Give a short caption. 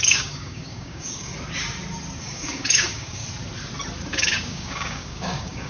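A troop of long-tailed macaques.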